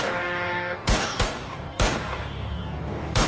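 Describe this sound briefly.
Gunfire from police pistols and rifles.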